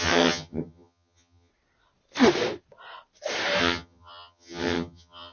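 A latex balloon being blown up by mouth: a series of hard, breathy puffs of air into the balloon, about once a second, with quick breaths taken between them.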